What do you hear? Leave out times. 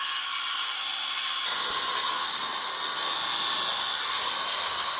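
Corded circular saw cutting through a sheet of plywood.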